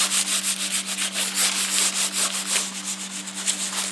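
A cloth being scrubbed back and forth over a textured vinyl board, wiping sawdust off the freshly sawn vinyl with solvent, in quick repeated strokes. A steady low hum runs underneath.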